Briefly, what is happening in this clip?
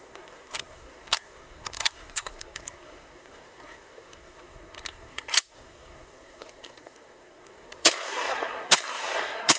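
SKS semi-automatic rifle (7.62×39 mm) firing two strings of five shots, each shot trailing a long echo.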